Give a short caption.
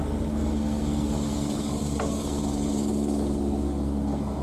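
Steady outdoor ambience: insects buzzing high over a low steady hum.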